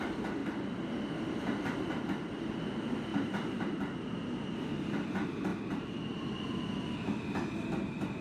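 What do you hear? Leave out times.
R160 subway train pulling into the station and braking to a stop: heavy wheel rumble and clatter on the rails, with a high electric whine that steps to a new pitch several times as it slows.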